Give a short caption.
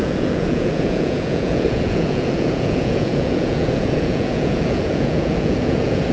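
Steady rush of a small waterfall spilling into a creek pool: an even, constant hiss of running water.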